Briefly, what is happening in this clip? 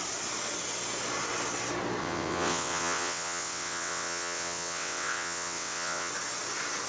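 Blast cabinet's blast gun spraying 120-grit aluminum oxide against an anodized aluminum AR upper receiver: a loud, steady hiss of compressed air and grit, with a low hum underneath. The part is being roughed up, not stripped, before coating.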